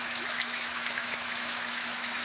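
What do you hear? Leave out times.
Steady rain falling.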